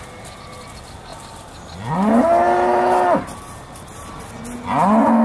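Aussie Red dairy cows mooing: one long moo about two seconds in that rises at its start and then holds steady, and a second, louder moo that begins near the end.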